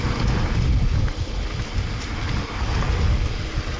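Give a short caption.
Wind buffeting the microphone of a camera riding on a moving mountain bike, a loud uneven low rumble, with a few faint clicks and rattles from the bike on the trail.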